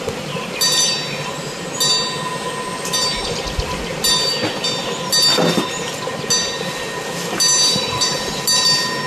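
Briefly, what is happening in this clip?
Birds calling at dusk: short calls repeated at irregular intervals.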